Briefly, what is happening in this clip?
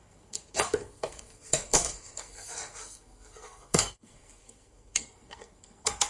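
Metal clanks and clicks of a stainless steel mixer bowl being set onto the bowl-lift arms of a KitchenAid Pro 600 stand mixer and seated in place: a string of separate knocks.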